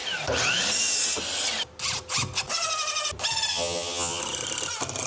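DeWalt sliding miter saw cutting through a wooden board, in short loud bursts with the blade whining and winding down between cuts. A short laugh comes in early on.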